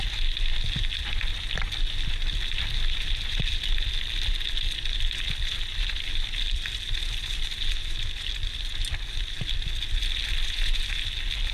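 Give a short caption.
Tyres of a GT Outpost Trail mountain bike rolling steadily over a leaf-strewn forest track: a continuous hiss with scattered small clicks and crackles, over a low wind rumble on the chest-mounted camera's microphone.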